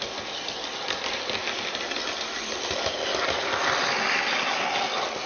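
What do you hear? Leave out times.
Bachmann Class 20 model diesel locomotive running on model railway track.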